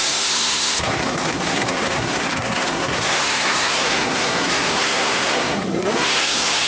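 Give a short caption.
Freefall wind rushing over a camera's microphone.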